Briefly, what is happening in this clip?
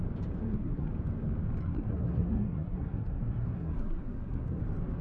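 Nissan 370Z's 3.7-litre V6 engine running under way, heard from inside the cabin over tyre and road noise.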